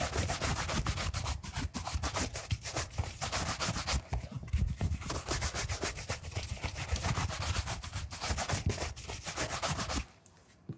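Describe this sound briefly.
A bristle shoe brush worked in quick back-and-forth strokes over a leather shoe, spreading the freshly applied coloured cream evenly into the leather.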